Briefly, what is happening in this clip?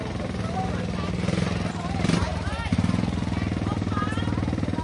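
Busy market ambience: people talking over one another.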